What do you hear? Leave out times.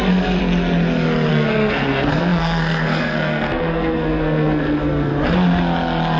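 Formula One car's engine running at a distance, a loud steady note whose pitch sinks slowly and jumps back up abruptly a few times.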